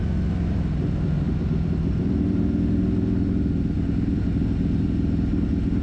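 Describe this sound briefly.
Harley-Davidson Road King's V-twin engine running on the road, loud and steady.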